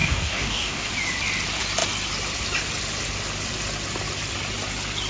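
Water running steadily into a koi pond, an even splashing rush from the pond's filter return or waterfall.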